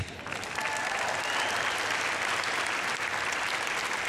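Audience applauding. The clapping picks up about half a second in and holds steady.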